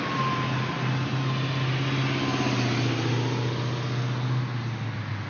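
Road traffic: cars driving past on a busy road, a steady low engine hum under a wash of tyre and road noise.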